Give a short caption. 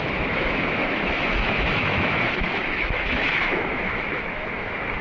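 Small surf waves washing and hissing up a sandy beach, with wind buffeting the microphone.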